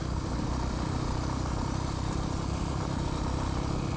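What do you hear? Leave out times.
Yamaha YZ250F four-stroke single-cylinder dirt bike engine under way, picked up by a helmet-mounted microphone, its pitch climbing several times as the rider accelerates and shifts. Wind noise on the microphone runs over it.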